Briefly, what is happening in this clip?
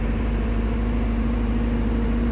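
Cat E120B hydraulic excavator's diesel engine running steadily under load, with a hum from the hydraulics that comes and goes as the machine is worked, and a few sharp clanks along the way.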